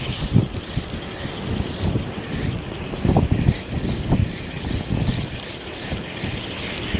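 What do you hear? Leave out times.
Wind buffeting the microphone in uneven gusts over a steady hiss.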